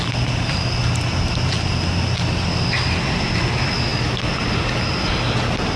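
Crickets chirping in a thin, steady high trill over a low steady hum, with a few sharp clicks scattered through.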